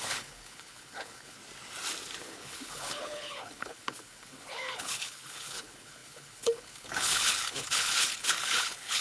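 Goats bleating in three short calls, the first at the very start and two more about three and a half and four and a half seconds in. A sharp tap sounds about six and a half seconds in, followed by a plastic bag crinkling and rustling in the hands until the end.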